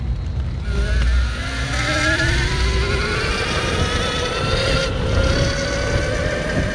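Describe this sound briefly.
Electric-skateboard brushless motor (MBoards 6374 180KV) driving a wheelchair power-assist wheel.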